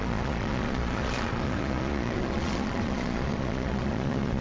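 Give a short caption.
Loud, steady road and wind noise from inside a moving car.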